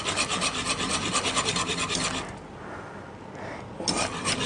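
Wire whisk scraping rapidly around the inside of a coated cooking pot, about six strokes a second, beating a cocoa and cornflour milk mixture so that no lumps form as it thickens on the flame. The whisking pauses for about a second and a half midway, then starts again.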